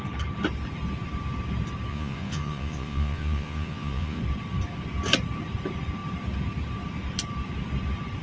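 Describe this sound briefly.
Airliner cabin noise on the ground: a steady low rumble with a thin, steady whine over it, and a few faint clicks.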